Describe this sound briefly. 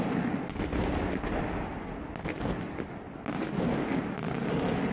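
Daytime fireworks going off in a dense, rapid barrage of bangs and bursts with a few heavier booms among them.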